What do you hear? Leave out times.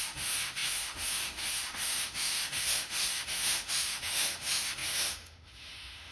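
Random orbital sander running steadily on a wooden rudder blade.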